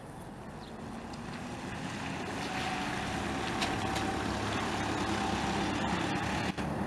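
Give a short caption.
Single-decker diesel bus engine running as the bus approaches, passes and pulls away on a wet road, with a steady hiss of tyres on the wet surface.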